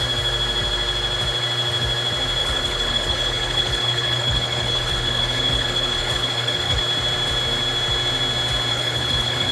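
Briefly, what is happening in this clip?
Sewing machine motor driving the bobbin winder, winding thread onto the bobbin.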